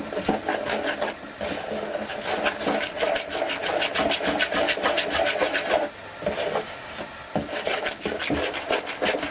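A spoon beating thin waffle batter in a plastic mixing bowl, in quick, steady scraping strokes with a couple of brief pauses about two-thirds of the way through.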